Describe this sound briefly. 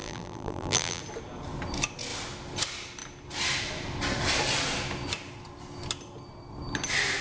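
Semi-automatic round-bottle labelling machine at work: repeated swishing and rubbing as bottles are rolled under the labelling roller, with sharp clicks as bottles are set in and taken out, over a steady low hum.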